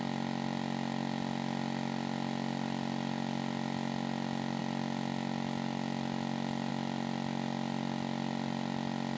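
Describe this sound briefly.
Twenty Skar Audio MA-8 subwoofers playing a bass test tone together in free air.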